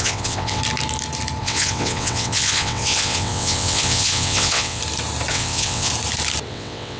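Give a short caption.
Clear plastic film crinkling and crackling in many sharp bursts as thin chocolate decorations are peeled off it, over a steady low hum.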